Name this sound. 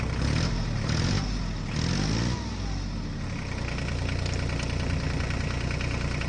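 engine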